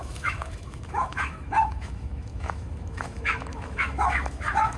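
Dog barking: a run of about a dozen short, high-pitched barks and yips, in bunches of two or three a second around the middle and near the end.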